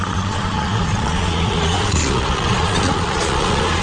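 Steady low electrical hum of 110 kV substation equipment, with a sharp click about two seconds in and a fainter one a second later.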